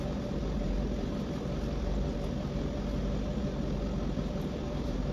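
A steady low background hum with a faint steady tone, unchanging throughout.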